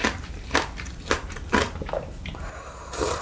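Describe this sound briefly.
Close-miked eating sounds.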